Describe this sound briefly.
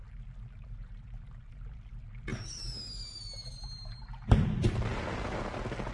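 Fireworks: a low rumble.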